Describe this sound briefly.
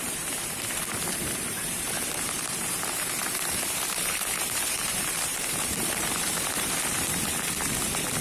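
Heavy rain falling steadily on garden foliage: a dense, continuous patter of drops on leaves.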